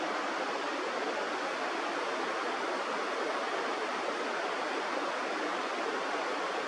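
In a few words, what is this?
river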